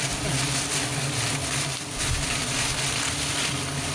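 A swarm of giant honey bees (Apis dorsata) buzzing in a loud, steady drone around their exposed comb, with brief rustling of a plastic sheet wrapped over the comb.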